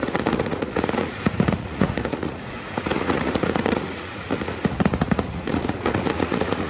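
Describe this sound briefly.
Fireworks display: a continuous barrage of sharp bangs and crackle in quick succession, with brief lulls between volleys.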